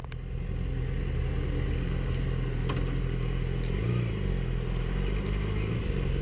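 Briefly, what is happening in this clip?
Yamaha inline-four sport bike heard from on board, running steadily at road speed with wind rush.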